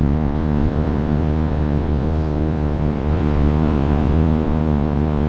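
Steady beach ambience: surf washing in and wind buffeting the microphone, with scattered voices of people around.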